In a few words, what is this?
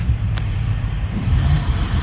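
motor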